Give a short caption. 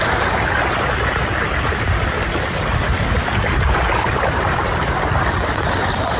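Heavy rain falling on a flooded road, with runoff water flowing over the pavement.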